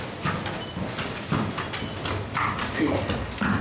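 A horse's hooves clip-clopping in irregular steps on a hard floor as it walks round a stone oil mill, turning the millstone. The loudest step falls near the end.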